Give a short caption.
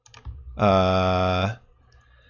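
A few faint clicks from a computer keyboard and mouse.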